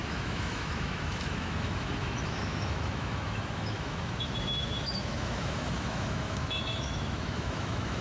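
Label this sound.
road traffic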